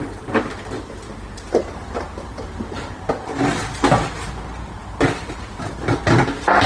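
An empty plastic bottle knocked and rolled about on a wooden floor by a playing kitten: scattered light hollow taps and scuffs, with a louder burst lasting about a second near the end.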